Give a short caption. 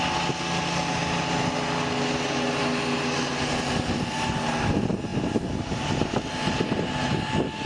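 Heavy wrecker's diesel engine running steadily under load, with a high hydraulic whine, as it powers the boom and winch lines pulling on a rolled-over cement truck.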